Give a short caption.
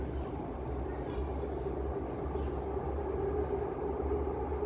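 Interior running noise of a Madrid Metro 9400-series train under way: a steady rumble with a low hum.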